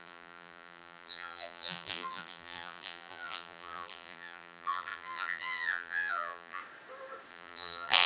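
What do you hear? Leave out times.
German shepherd puppies whimpering and squealing, played back from a video: many short, high, arching cries in quick runs, with a short lull between them.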